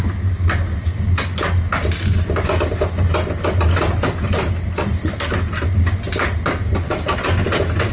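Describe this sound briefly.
Irregular clicks and knocks of a Roomba's plastic housing being handled and its screws worked with a screwdriver.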